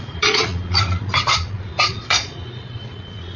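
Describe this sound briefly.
A spatula scraping and pushing a chicken and potato mixture around a nonstick frying pan: a few strokes early on.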